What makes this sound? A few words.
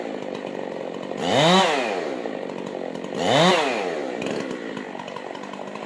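chainsaw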